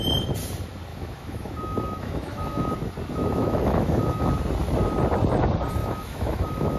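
Fire engine's backup alarm beeping steadily, about one beep every 0.8 seconds, starting about two seconds in, as the engine reverses into its station. Under it the truck's diesel engine rumbles.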